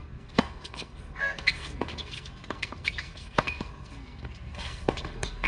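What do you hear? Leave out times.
Tennis rally on a hard court.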